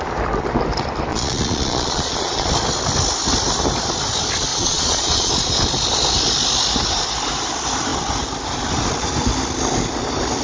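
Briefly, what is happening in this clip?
Wind buffeting the microphone of a moving bicycle, a rough, steady rumble.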